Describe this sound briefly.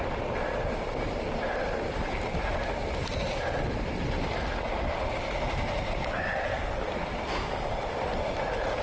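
Mountain bike rolling downhill on a dirt trail: steady tyre noise with the bike rattling and clattering over the bumps, and wind buffeting the microphone.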